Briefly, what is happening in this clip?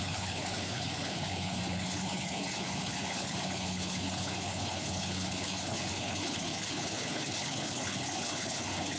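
Kubota Harvest King rice combine harvester running steadily while cutting ripe rice: its diesel engine gives a constant low hum under an even mechanical whir from the cutting and threshing machinery.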